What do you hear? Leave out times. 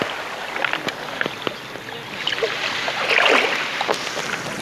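Shallow sea water sloshing and lapping, with scattered small sharp splashes and drips.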